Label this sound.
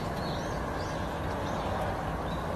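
bird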